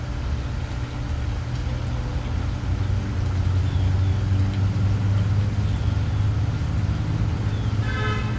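Steady low mechanical hum that grows a little louder about halfway through, with a few faint high chirps and a short chirping call near the end.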